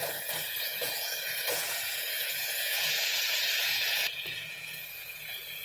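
Chicken and choy sum sizzling in a wok, with the sauce bubbling as a cornstarch slurry thickens it. The sizzle swells about two and a half seconds in, then drops off suddenly about three and a half seconds in.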